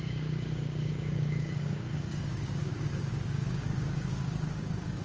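Steady low drone of an engine running, coming in after a brief break in the sound just at the start.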